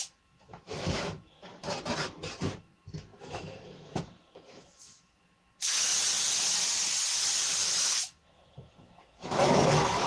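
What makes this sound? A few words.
spray gun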